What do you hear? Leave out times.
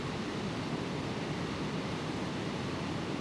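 Steady rush of river water pouring over a weir.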